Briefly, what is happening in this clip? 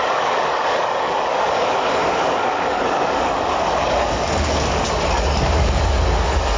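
A rake of Pullman passenger coaches running past close by, wheels clattering and rumbling on the rails.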